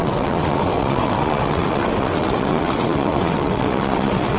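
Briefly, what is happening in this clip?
MBTA Red Line subway car running along the track, heard from inside the car: a steady loud rumble of wheels on rail with scattered sharp clicks as the wheels pass over rail joints.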